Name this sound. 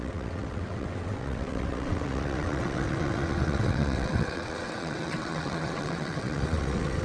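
truck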